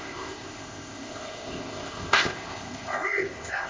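A single sharp crack of a slowpitch softball bat hitting the ball about two seconds in, over a steady outdoor background hiss.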